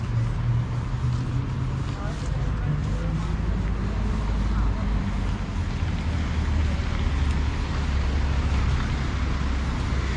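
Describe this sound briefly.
Street ambience: traffic passing on a nearby road under a steady low rumble, with faint indistinct voices now and then.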